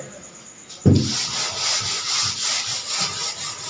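Whiteboard duster wiping a whiteboard: a single knock about a second in, then a run of repeated back-and-forth rubbing strokes as the writing is erased.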